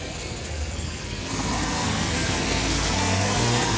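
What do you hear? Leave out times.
Road traffic on a wet road: cars driving past with tyre hiss off the wet surface.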